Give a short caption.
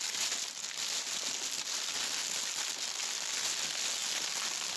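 Clear plastic packaging bags crinkling continuously as hands rummage through them, with a couple of short lulls.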